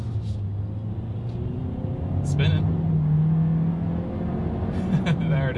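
A 2021 Hyundai Sonata's 1.6-litre turbocharged four-cylinder engine under hard acceleration up a slight incline, heard from inside the cabin. Its note climbs to a higher, stronger drone about two and a half seconds in.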